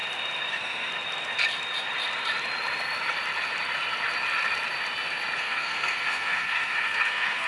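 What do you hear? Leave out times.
HO scale model freight trains running past each other: the clicking rattle of small metal wheels over the track with the whine of the locomotive motors.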